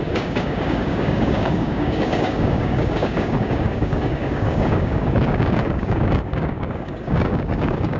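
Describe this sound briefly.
Loud, steady rumble of a moving passenger train heard from an open coach window, with wheels clattering over rail joints in frequent knocks as electric-hauled trains pass on the next track.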